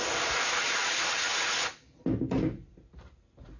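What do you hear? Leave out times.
Compressed-air glue spray gun spraying adhesive in bursts of steady hiss.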